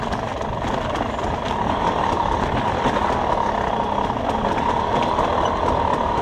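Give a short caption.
Dirt bike engine running steadily under the rider on a rough trail.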